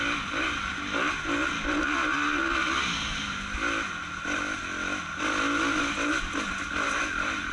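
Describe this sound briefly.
2016 Honda CRF250R's single-cylinder four-stroke engine revving up and down repeatedly as the dirt bike is ridden along a rough trail, heard close up from a camera on the bike.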